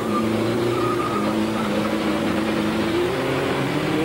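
Engines of several demolition derby cars running and revving together, their pitch rising and falling as the cars manoeuvre, with one climbing near the end.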